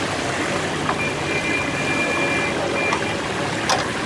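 Fish deep-frying in a wide steel wok of hot oil, a steady dense sizzle and bubbling, with a few sharp clicks of the slotted spoons against the pan.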